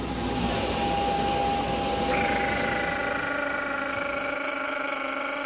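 A loud, steady mechanical drone with several steady whining tones, the higher tones joining about halfway through.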